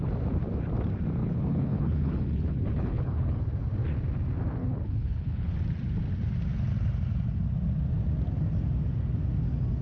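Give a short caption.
Motorcycle engines running in a steady low drone while riding among a long line of motorcycles, with wind buffeting the microphone in frequent short gusts.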